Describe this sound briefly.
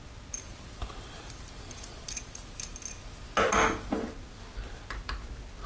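Steel parts of a dividing head being handled on a workbench: long bolts drawn out and set down, with scattered metallic clinks and knocks in between quiet gaps.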